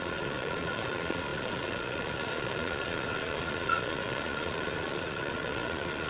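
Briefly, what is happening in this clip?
Steady hiss of steam from LNER locomotive No. 61994 'The Great Marquess' standing and simmering.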